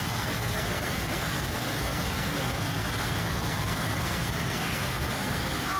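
Steady rush of a garden pond's waterfall pouring over rocks, with a low rumble beneath it. A couple of faint short chirps come about five and a half seconds in.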